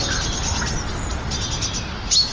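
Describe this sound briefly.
Songbirds chirping.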